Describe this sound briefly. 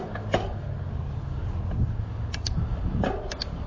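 Shimano Deore 1x12 mountain bike drivetrain shifting gears while riding: a series of sharp, irregular clicks from the shifter and the chain jumping across the cassette cogs, over a steady low rumble of the ride. The shifting shows a little roughness.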